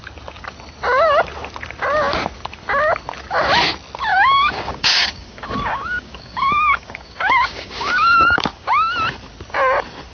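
Newborn puppies squeaking and whimpering: a string of short, wavering, high-pitched cries, roughly one a second, starting about half a second in. Two brief rustling noises come a little before and after the middle.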